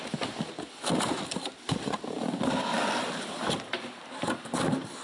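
Handling noise as large cardboard boxes are flipped and moved about: a run of irregular knocks, scrapes and rustles of cardboard, with some loud thumps toward the end.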